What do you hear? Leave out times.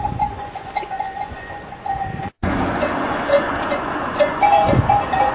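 Cowbells on cows lying and chewing the cud, clinking irregularly as the animals move their heads.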